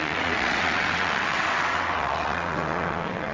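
A passing vehicle: a rushing noise swells to a peak about one and a half seconds in and fades away again.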